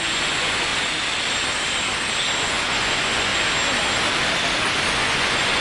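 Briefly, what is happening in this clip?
Wind buffeting a phone microphone: a steady, loud rushing noise with an uneven low rumble and no clear pitch.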